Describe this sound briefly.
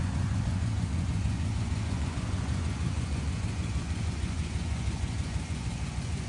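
Custom 1951 Ford F-100 pickup's engine idling steadily through its dual exhaust.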